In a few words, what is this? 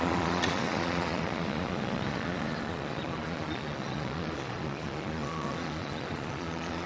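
road traffic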